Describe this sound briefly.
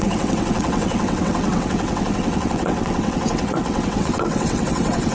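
An engine idling steadily, with four sharp clicks or knocks on top.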